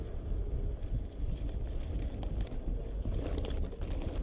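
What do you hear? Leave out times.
Mountain bike ridden fast down a dirt trail: a continuous rush of wind on the microphone and tyres rolling over dirt, with frequent sharp clicks and rattles from the bike and stones over the bumps.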